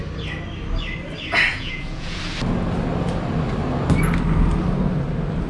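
Steady low drone of a diesel construction machine (a JCB backhoe loader working on the road), growing louder about two and a half seconds in. A few bird chirps come in the first two seconds.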